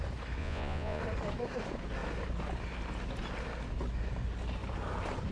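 Wind buffeting an action camera's microphone while mountain biking, a steady low rumble throughout. A single thump about five seconds in.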